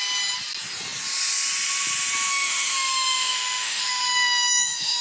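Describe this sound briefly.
Compact trim router running at speed while routing the edge of a wooden ring, a high motor whine with cutting hiss, its pitch wavering slightly as the bit bites into the wood.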